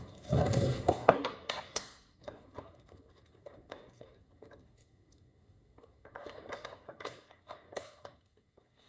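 Plastic timing cover being handled and pressed onto the engine: scattered scrapes, taps and light clicks, loudest about half a second in and again past the middle.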